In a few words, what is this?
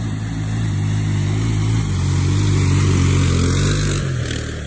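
ATV engine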